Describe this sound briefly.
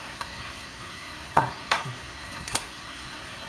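Suadero beef and nopal cactus paddles sizzling as they fry in a stainless steel pan, with metal tongs clacking against the pan and an upturned metal bowl a few times.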